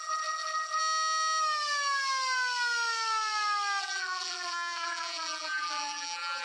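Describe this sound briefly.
Helin VS1 electric motor siren on a test run.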